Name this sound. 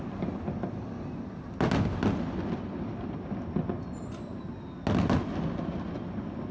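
fireworks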